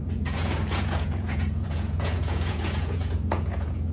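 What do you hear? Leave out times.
Cardboard macaron gift boxes being handled.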